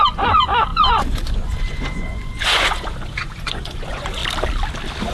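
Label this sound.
gull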